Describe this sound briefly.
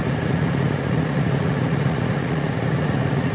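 Caterpillar diesel generator set running loud and steady at its governed 1500 rpm, the speed for 50 Hz output.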